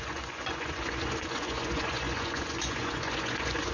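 Spicy braised chicken stew (dakbokkeumtang) simmering in a pan on a gas stove over lowered heat: a faint, steady bubbling with small pops now and then.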